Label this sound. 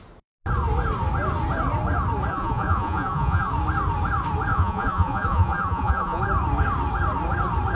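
siren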